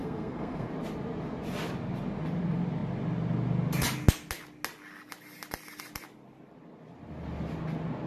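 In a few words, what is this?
MIG welder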